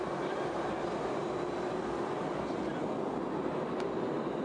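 Steady engine and airflow noise inside a Boeing 707's passenger cabin in flight, an even rushing noise with a low hum in it.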